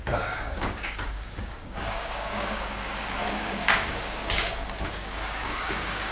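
Large framed solar panel being slid and shoved across a plastic PVC sheet on a worktop: a long scraping rush lasting several seconds, with a couple of sharp knocks near the middle.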